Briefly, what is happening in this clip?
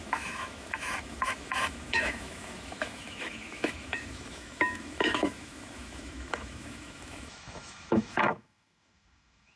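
Chef's knife chopping a green bell pepper on a wooden cutting board.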